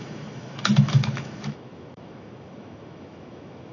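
Computer keyboard typing: a short run of keystrokes from about one to two seconds in, as a terminal command is typed.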